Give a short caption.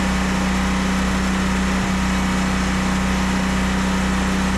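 Wood-Mizer LT40 sawmill's engine running steadily.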